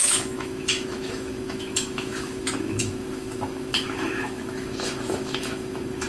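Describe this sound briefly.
Small irregular clicks and clinks of metal chopsticks and a spoon against bowls while eating.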